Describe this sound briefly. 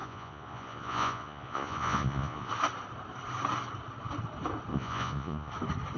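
Brown paper packaging crackling and tearing as it is pulled off a plastic toy handle, with many sharp crackles.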